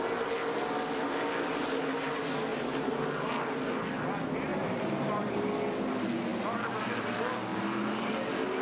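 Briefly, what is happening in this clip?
A pack of SK Modified race cars running together at speed, many small-block V8 engines overlapping and rising and falling in pitch as the field passes through the turn.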